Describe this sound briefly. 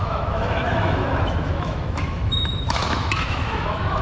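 Badminton rallies in a large sports hall: repeated sharp hits of rackets on shuttlecocks and footfalls on the wooden court, echoing in the hall, with players' voices in the background.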